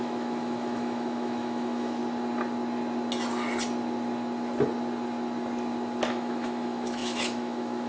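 Microwave oven running with a steady hum while warming a cup of milk. Over it, a spoon scrapes through flour and into a stainless steel mixer bowl three times, with a small knock in between.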